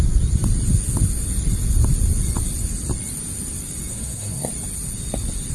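Steady high-pitched insect buzz over a low wind rumble, with faint scattered ticks and taps.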